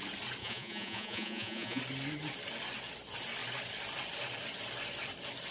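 Hand-cranked rotary egg beater whirring and rattling as it beats eggs in a bowl, cranked steadily, then stopping right at the end.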